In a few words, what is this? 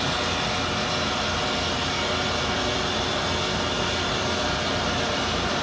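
concrete saw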